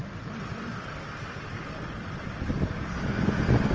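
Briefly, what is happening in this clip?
Vehicle driving across a rough grass field.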